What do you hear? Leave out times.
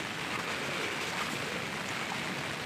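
Steady rain falling, with many separate drops hitting close by as sharp ticks.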